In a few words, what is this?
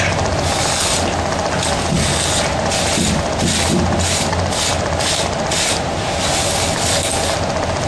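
hairbrush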